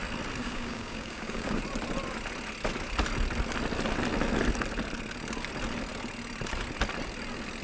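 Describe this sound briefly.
Mountain bike rolling over a rough, stony trail: steady tyre and riding noise with a low rumble and scattered sharp knocks and rattles.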